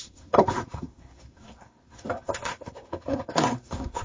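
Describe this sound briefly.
Workshop assembly sounds: scattered knocks and scrapes of wood being handled.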